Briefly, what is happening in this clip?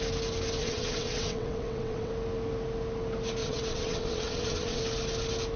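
Small 3D-printed plastic master rubbed back and forth on wet 500-grit sandpaper.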